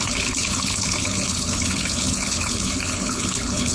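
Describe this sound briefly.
Water running steadily from a basin mixer tap into a glass vessel basin at full flow again after an airlock in the geyser's supply pipe has been cleared, with air bubbles from the airlock still coming out in the stream.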